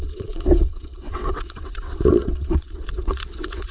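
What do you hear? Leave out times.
Water splashing and sloshing around a camera at the sea surface as a spearfisher swims with a spear. The sharp splashes give way to muffled underwater gurgling and rumble as the camera goes under.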